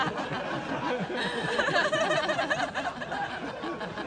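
Audience and panel laughing, with some overlapping murmured chatter.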